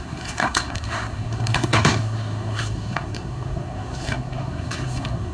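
Handling noise from old cordless drills being moved and set down: a few sharp clicks and knocks, the loudest two close together about two seconds in, over a faint steady low hum.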